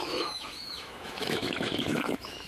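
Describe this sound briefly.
Close-miked eating of rice soup and aged kimchi: chewing and crunching, with frequent sharp clinks of a metal spoon against a stainless steel bowl.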